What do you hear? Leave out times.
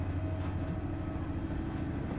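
Cabin noise of a diesel railcar under way: a steady drone of the diesel engine and wheels on the rails, with a few faint clicks.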